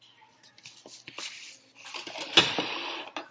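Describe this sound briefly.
Handling noise from a laminated card and a plastic ruler being moved about on paper: a few light clicks and taps.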